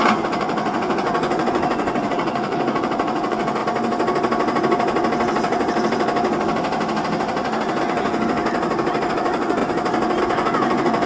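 Roller coaster lift-hill chain clattering rapidly and steadily as a B&M inverted coaster's train is pulled up the lift hill, with a steady whine underneath.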